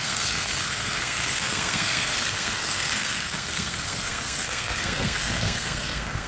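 Steak frying in a cast-iron skillet over a campfire: a steady sizzle.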